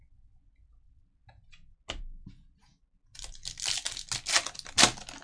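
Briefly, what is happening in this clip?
Foil trading-card packs being torn open and crinkled by hand, in two bouts.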